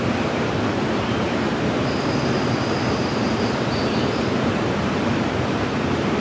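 Steady rushing of a flowing river. About one and a half seconds in, a bird gives one faint, thin, high whistle lasting about two seconds, with a couple of tiny chirps around it.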